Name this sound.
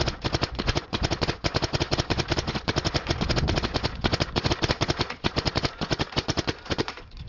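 paintball marker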